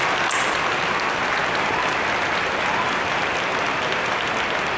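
Steady crowd applause, with a sharp click about half a second in.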